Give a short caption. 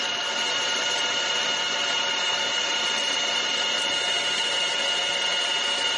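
Metal-turning lathe starting up.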